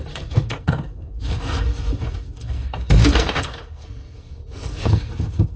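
Hand scraping and knocking around a broken galvanized drain pipe inside a hole in a plaster wall, rubbing against the rough plaster edges, with one louder knock about three seconds in.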